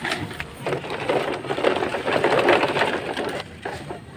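Plastic toy dump truck loaded with toy cars rolling over dry dirt, its wheels crunching the soil and its load rattling in a fast, continuous crackle.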